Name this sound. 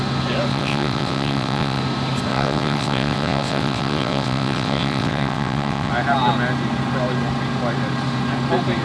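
jet aircraft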